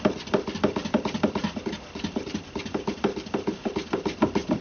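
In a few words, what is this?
stirring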